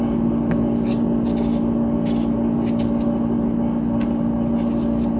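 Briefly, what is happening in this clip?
Small knife peeling a raw potato by hand: faint scraping and scattered light clicks.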